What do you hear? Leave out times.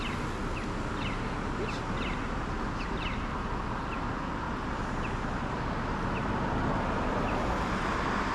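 Night-time city traffic at an intersection: a steady hum of cars.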